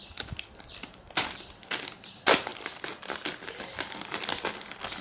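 Plastic wrapper of an instant-noodle family pack crinkling and crackling as a knife is jabbed into it to pierce it open, with a few sharp cracks, the loudest about two seconds in.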